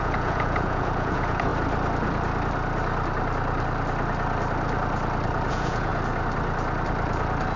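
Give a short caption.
Fordson Dexta tractor engine running steadily.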